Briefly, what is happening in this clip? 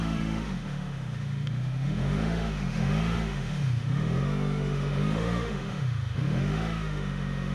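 Side-by-side UTV engine revving up and down over and over as it spins donuts in mud.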